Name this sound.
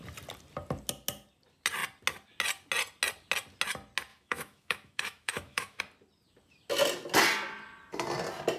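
mortar and pestle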